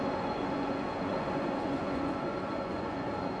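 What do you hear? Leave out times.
Passenger train at a station platform, running with a steady rumble and several held machine tones.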